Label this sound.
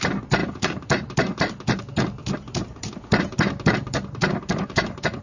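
food preparation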